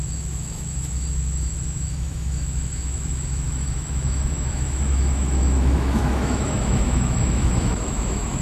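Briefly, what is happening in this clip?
Outdoor ambience: a steady high insect trill with short regular breaks over a low steady hum.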